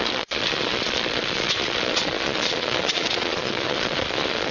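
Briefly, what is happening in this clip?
Heavy summer downpour hissing steadily onto pavement and pebbles, with gusts of wind buffeting the microphone.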